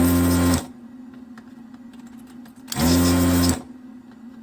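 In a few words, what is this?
desoldering gun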